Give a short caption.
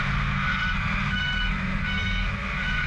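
Mitsubishi Fuso Super Great tractor-trailer reversing slowly: its reversing alarm beeps in an even repeating pattern over the low rumble of the diesel engine.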